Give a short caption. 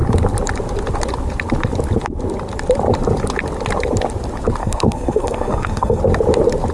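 Underwater ambience picked up by a submerged camera.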